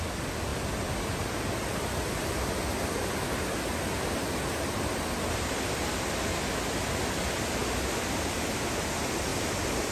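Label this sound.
creek rapids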